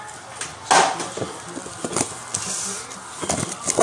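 Cardboard trading-card blaster boxes and foil packs handled by gloved hands on a table: a sharp tap about a second in, then a few softer knocks and rustles.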